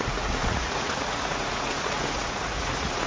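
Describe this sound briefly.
Steady rain falling, a continuous even hiss of rain on surfaces, with a couple of faint short squeaks.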